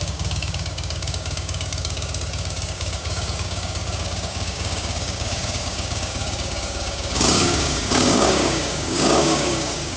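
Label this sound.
motorcycle engine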